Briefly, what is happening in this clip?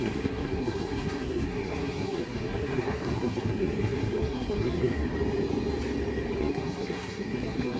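Tank cars of a freight train rolling past close by.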